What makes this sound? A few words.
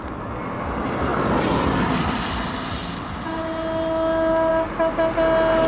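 road traffic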